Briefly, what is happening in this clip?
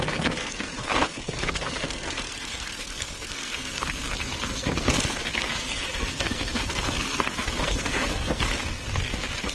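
Mountain bike ridden over a rough trail: tyre noise and the bike rattling and clicking over bumps, under a steady low rumble.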